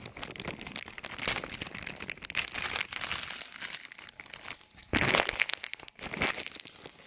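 Clear zip-lock plastic bag crinkling and rustling as an object is worked out of it, with a louder burst of crinkling about five seconds in.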